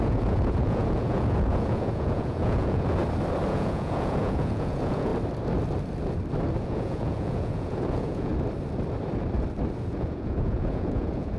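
Loud, steady wind noise buffeting a wing-mirror-mounted action camera's microphone on a Suzuki Burgman 400 scooter at road speed, with the scooter's running noise underneath. It eases a little near the end.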